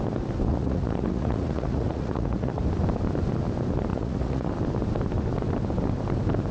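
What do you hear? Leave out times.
Wind buffeting the microphone of a camera on a car driving at road speed, with road noise beneath: a steady low noise that does not change.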